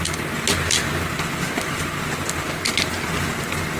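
Sharp clicks and taps from handling a compact eyeshadow palette and its box: three in the first second, then two in quick succession about three seconds in.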